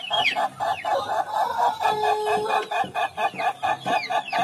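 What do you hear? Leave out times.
Ayam ketawa (laughing chicken) rooster crowing its long laughing crow: a rapid, stuttering run of notes that goes on almost without a break.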